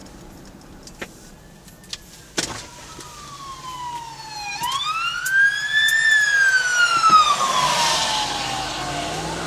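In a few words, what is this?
siren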